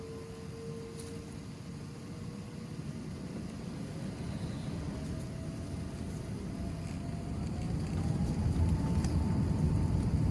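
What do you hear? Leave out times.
Jet airliner's engines spooling up for the takeoff roll, heard from inside the cabin.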